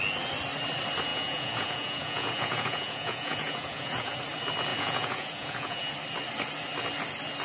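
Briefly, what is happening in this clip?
Electric hand mixer running steadily, its beaters whisking flour into wet cake batter in a glass bowl.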